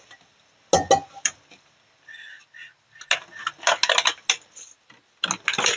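Clear plastic packaging crackling and clicking as frozen half-shell scallops are handled in their plastic tray and wrap, in four short spells of crinkling with quiet gaps between.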